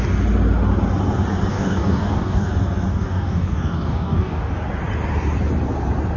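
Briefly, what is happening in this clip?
Steady outdoor road-traffic rumble, with wind buffeting the microphone.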